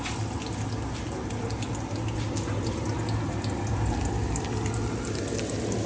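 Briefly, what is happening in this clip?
Sliced garlic and green chillies sizzling in hot oil in a metal kadai: a steady fizz with scattered small crackles, over a low steady hum.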